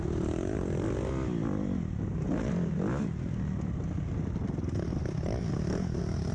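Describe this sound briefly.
Honda 250 four-stroke motocross bike engine heard from on the bike while riding, revving up and falling back again and again as the throttle is opened and closed through the gears.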